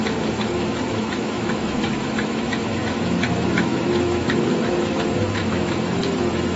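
Regular light ticking, about two ticks a second, over a low wavering hum.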